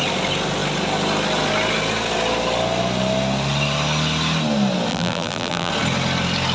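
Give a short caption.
Off-road jeep engine running while driving.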